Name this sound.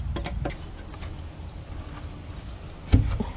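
staple gun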